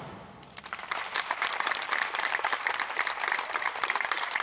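An orchestra's final note fades out, and about half a second later an audience breaks into applause, many hands clapping.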